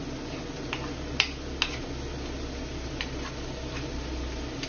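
Penne, sausages and tomato sauce sizzling gently in a frying pan while being stirred, with a few light clicks of the wooden spatula and fork against the pan.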